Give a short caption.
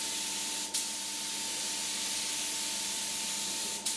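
Gravity-feed air spray gun hissing steadily as it sprays the first coat of primer onto car body panels. Underneath runs a steady hum.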